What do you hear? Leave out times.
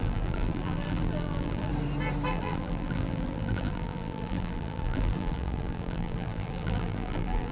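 Interior of a Volvo B5LH hybrid double-decker bus on the move.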